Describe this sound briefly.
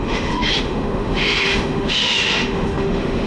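Scooter riding along a path: a steady motor whine over low rumble from wind and tyres.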